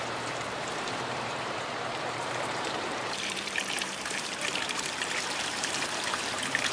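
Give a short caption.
Hot-spring water running and trickling into a stone pool.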